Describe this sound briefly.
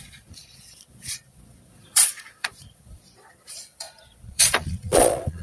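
A long-handled digging tool striking and scraping into a pile of coarse sand: about six short, sharp strokes at irregular intervals, over a low rumble.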